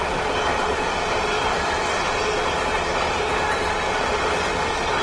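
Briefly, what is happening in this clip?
Empty coal hopper cars of a freight train rolling past, a steady loud rumble of steel wheels on rail with clickety-clack over the rail joints.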